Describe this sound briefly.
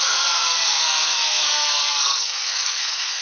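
Angle grinder with a cutting disc cutting through sheet steel: a steady high grinding whine whose pitch wavers as the disc bites.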